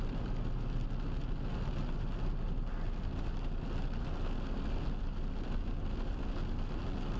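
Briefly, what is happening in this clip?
Steady heavy rain on a vehicle, over a constant low rumble of road and engine noise.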